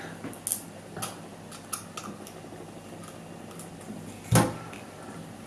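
Light metallic clicks and scrapes as the torn-open casing and foil of a fake-capacity cylindrical lithium cell are picked apart by hand, with one louder knock a little over halfway through.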